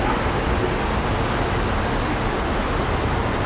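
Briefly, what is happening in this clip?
City street ambience.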